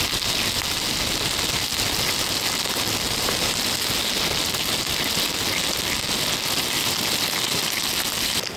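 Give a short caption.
Bacon frying on a hot stone over a campfire: a steady fat sizzle with a few sharp pops.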